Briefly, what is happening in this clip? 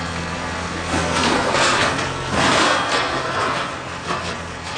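JCB backhoe loader's diesel engine running steadily while its bucket tears down a stall, with several crashes of sheet metal and debris.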